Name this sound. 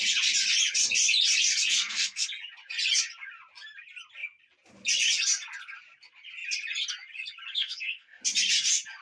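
budgie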